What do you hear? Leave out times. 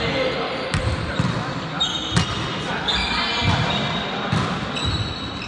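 Indoor volleyball play echoing in a gym hall.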